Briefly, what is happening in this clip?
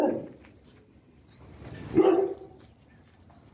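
A dog barking.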